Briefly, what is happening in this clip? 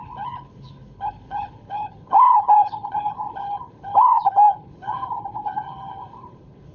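Zebra dove (perkutut) cooing.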